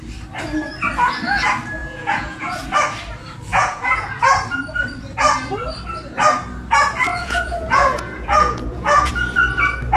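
A dog barking repeatedly, short calls about twice a second.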